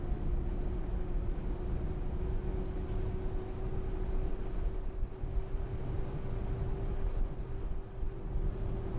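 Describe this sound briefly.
Car cabin noise while driving.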